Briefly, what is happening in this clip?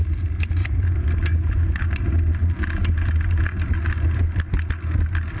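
Loud, steady wind rumble and ride vibration on the microphone of a seat-post-mounted GoPro Hero 2 on a moving bicycle, with many small knocks and rattles as the bike rolls over the walkway.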